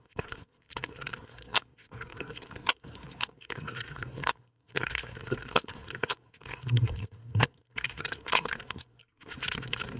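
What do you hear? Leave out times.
Close-miked eating sounds: a person biting and chewing juicy fruit and soft cake, with wet squishing and many quick crunchy clicks, played back sped up. The sound comes in short stretches broken by abrupt silent gaps.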